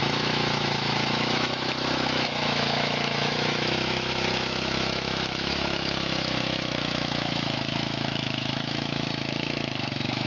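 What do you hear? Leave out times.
The engine of a Leshy 2x2 all-wheel-drive motorcycle running steadily under load as it crawls through deep mud and water.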